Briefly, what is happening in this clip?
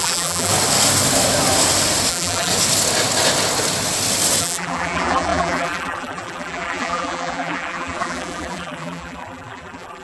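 High-pressure car-wash water jet hissing against a car's bodywork, with louder spattering stretches as the spray moves.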